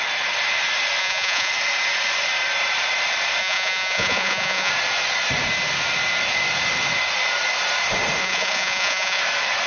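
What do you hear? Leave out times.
Jet engines of two jet trucks running at high power with afterburners flaming: a loud, steady jet roar with a high whine, and deep low surges that come and go again and again.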